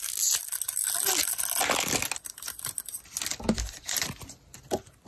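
Foil Yu-Gi-Oh booster packs being torn open and crinkled, loudest in the first two seconds. The sound then thins to a few soft rustles and clicks as the cards are slid out of the packs.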